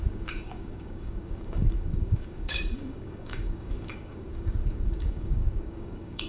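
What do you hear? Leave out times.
Close-up eating sounds: chewing with wet mouth clicks and lip smacks.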